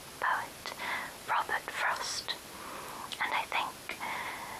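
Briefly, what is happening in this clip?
A woman speaking in a whisper.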